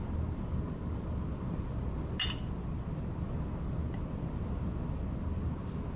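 A single short clink of bar tools, a steel jigger and a glass liquor bottle being handled, about two and a half seconds in, over a low steady hum.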